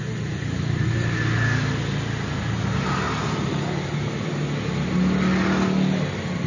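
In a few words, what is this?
engine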